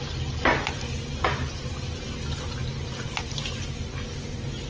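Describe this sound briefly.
A wooden spoon stirring boiled beef and stock into tomato sauce in a non-stick pot, with a handful of sharp knocks and clinks of the spoon against the pot.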